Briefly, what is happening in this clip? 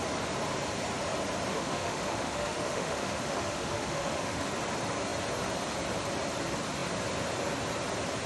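Large machine tool with a swivelling milling head running: a steady, unchanging whooshing noise with a faint hum in it.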